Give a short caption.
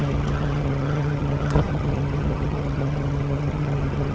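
Steady low machine hum holding a few even low tones.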